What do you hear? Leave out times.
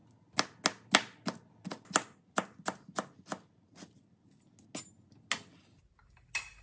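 Kitchen knife chopping vegetables on a cutting board.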